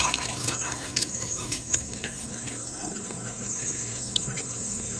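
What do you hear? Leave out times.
Steady high-pitched insect drone in scrubland.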